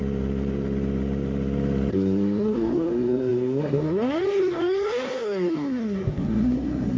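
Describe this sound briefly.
Loud engine idling and being revved, most likely through an aftermarket open exhaust.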